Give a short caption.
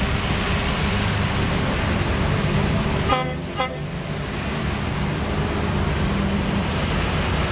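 Tow trucks and flatbed wreckers driving slowly past in a line, their diesel engines and tyres making a steady low rumble.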